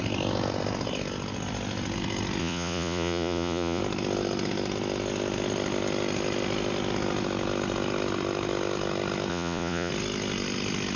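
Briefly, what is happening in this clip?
Two-stroke Stihl chainsaw idling.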